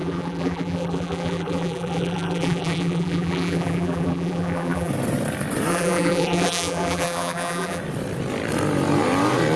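Motocross bikes' engines running on a dirt track, one revving up and down hard about five and a half to seven and a half seconds in, and another revving near the end.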